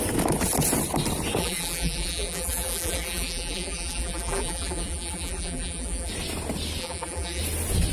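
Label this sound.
rustling vegetation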